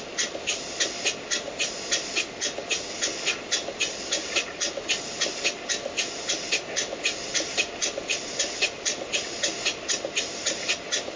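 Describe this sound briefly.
Stuart Twin Victoria twin-cylinder model mill engine running evenly on compressed air.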